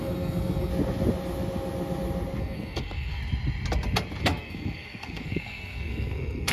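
Combine and tractor running as the combine's unloading auger pours grain into a grain cart: a steady low drone with a hum, which stops about two and a half seconds in. Then a few sharp metallic clinks, a cluster near the middle and one near the end, as a trailer hitch and safety chains are hooked up.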